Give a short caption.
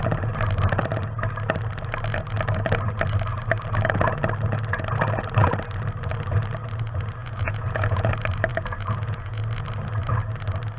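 Off-road vehicle engine running steadily at low revs while crawling over a rocky trail, with frequent knocks and rattles from the rough ground.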